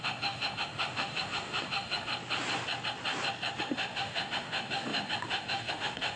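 Battery-powered Thomas & Friends toy train engine running: its motor whines steadily over an even, fast clatter of about four beats a second.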